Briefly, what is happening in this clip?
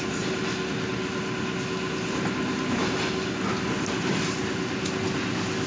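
Suburban electric train (elektrichka) in motion, heard from inside the carriage: a steady running rumble with a constant hum and a few faint clicks.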